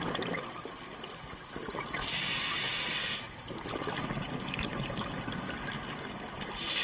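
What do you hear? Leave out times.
Scuba diver breathing through a regulator underwater.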